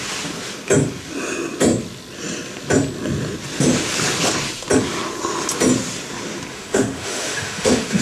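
Mechanical tower clock movement ticking, a sharp tick about once a second from its escapement as the clockwork runs.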